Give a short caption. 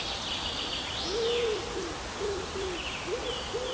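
Songbirds singing in high chirping phrases throughout.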